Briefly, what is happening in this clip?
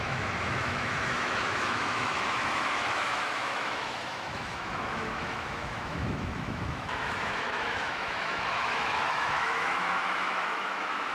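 Street traffic on a camcorder's own microphone: single-decker buses' diesel engines running and pulling away, with wind noise on the microphone. The noise swells and eases in three long surges.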